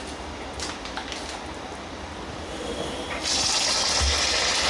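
A flattened, grated raw-potato pakora goes into smoking-hot oil in an iron kadhai about three and a half seconds in, and the oil bursts into a loud, steady sizzle. Before that there is only a faint hiss.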